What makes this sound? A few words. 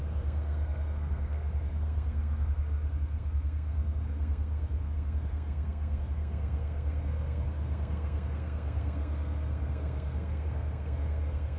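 car engine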